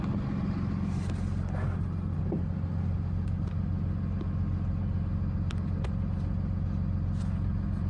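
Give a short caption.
PACCAR diesel engine of a 2010 Peterbilt truck idling steadily and evenly.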